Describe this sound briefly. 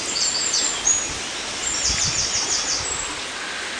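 A small songbird singing high chirping notes.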